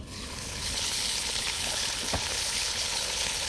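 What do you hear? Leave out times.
Vegetables sizzling and frying in a camp oven on campfire coals, stirred with a utensil: a loud, steady hiss.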